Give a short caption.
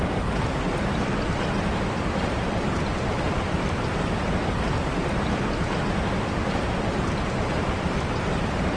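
Steady rain falling.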